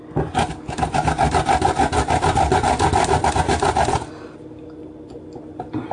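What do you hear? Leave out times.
Fresh ginger root grated on a stainless steel box grater: rapid rasping back-and-forth strokes in four bursts, with short pauses between.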